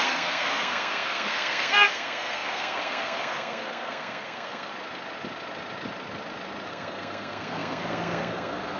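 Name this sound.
jet airliner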